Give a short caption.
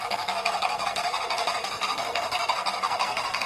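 Märklin 16051 twin-cylinder compound stationary model steam engine running on live steam, a fast, steady mechanical clatter from its cylinders, valve gear and crankshaft.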